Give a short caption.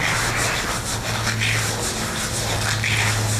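Ajwain (carom seeds) being crushed between rubbing palms.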